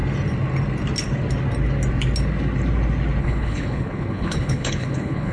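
A few light, scattered clinks against a plate during a meal eaten by hand, over a steady low hum.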